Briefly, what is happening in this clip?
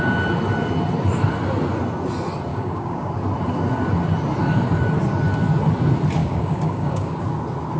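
Steady low rumble and hum of a parked Boeing 737's cabin air system heard inside the cabin, with a faint high whine that comes and goes.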